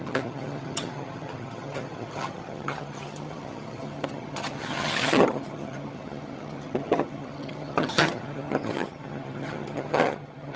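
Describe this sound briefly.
Repeated knocks and clatter from handling plastic storage drawers and the paint bottles in them.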